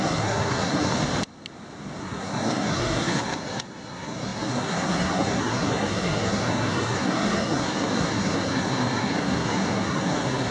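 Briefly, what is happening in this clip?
Loud rushing whitewater of a river rapid, heard close up from a kayak running the drop.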